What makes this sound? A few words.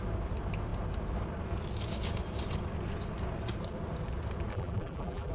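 foam balls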